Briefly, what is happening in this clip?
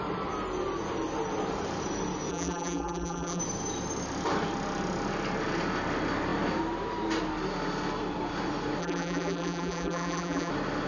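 Inside a city transit bus under way: the diesel engine and original Voith automatic transmission running.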